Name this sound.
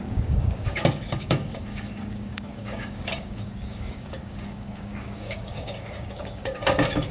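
footsteps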